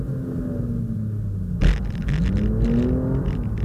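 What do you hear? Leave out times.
BMW E36 328i's straight-six engine heard from inside the cabin, running hard with its pitch dropping and climbing again as the revs change.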